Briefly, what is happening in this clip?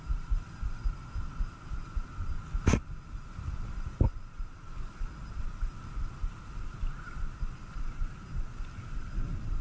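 Wind buffeting an action camera's microphone: an irregular low rumble that rises and falls without a steady beat.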